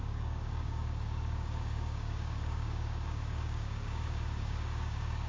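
A vehicle running with a steady low rumble. Engine and road noise continue without a clear change.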